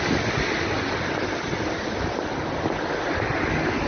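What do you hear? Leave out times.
Wind buffeting the microphone over road traffic noise.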